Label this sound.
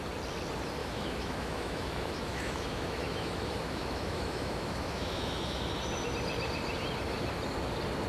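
freight train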